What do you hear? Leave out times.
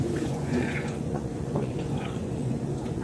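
A person chewing and biting a mouthful of breaded chicken tender with barbecue sauce: quiet mouth sounds with scattered small clicks.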